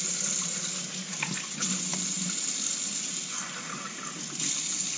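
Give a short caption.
Hot water running from a tap into a sink.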